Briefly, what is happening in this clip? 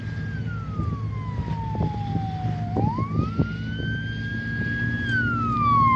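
Coast guard patrol boat's siren wailing over and over, each cycle a quick rise, a short hold at the top.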